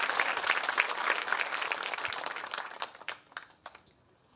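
Audience applauding in a theatre. The dense clapping thins to a few scattered claps about two and a half seconds in and dies away about a second later.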